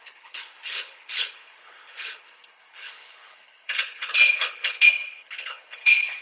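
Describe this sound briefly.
Steel support cables and their small end hardware clinking and rattling as they are handled and hooked onto a steel clamp ring and the legs of a metal base: a run of light metallic clicks.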